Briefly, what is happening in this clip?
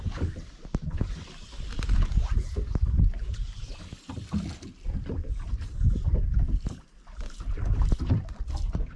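Water slapping and lapping against the hull of a small boat drifting on open sea, with wind gusting on the microphone in irregular low rumbles.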